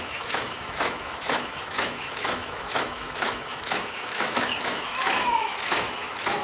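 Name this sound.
toy car track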